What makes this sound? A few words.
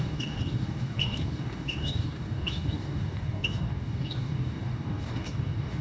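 traffic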